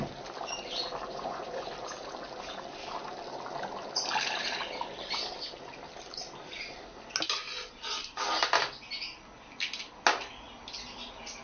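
Water poured from a bowl into a simmering pan of chicken and chickpea curry, with liquid sloshing as a metal spatula stirs it. Several sharp knocks of the spatula against the pan come in the second half.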